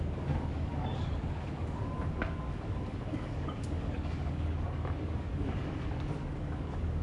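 Escalator running: a steady low mechanical hum, with a few light clicks scattered through it.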